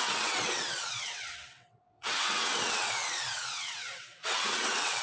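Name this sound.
electric drill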